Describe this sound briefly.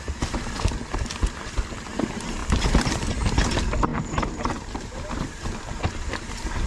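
Mountain bike ridden down rocky singletrack: tyres rolling and clattering over rock and roots, and the bike rattling, with a low rumble of wind on the handlebar-mounted microphone.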